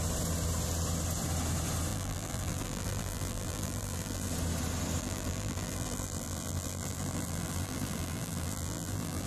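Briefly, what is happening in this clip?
Yanmar AW70GV combine harvester's diesel engine and threshing machinery running steadily under load while harvesting rice, a constant low drone that fades slightly as the machine moves away.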